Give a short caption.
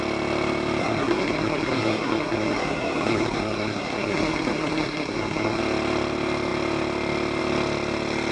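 Mud motor engine driving a jon boat upstream at steady throttle, over the rush of water along the hull.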